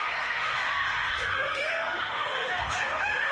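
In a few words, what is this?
laughter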